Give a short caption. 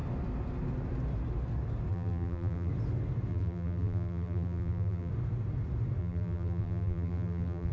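Steady low cabin rumble of an Embraer E190 taxiing, its two GE CF34-10E turbofans at low thrust, heard from a seat over the wing.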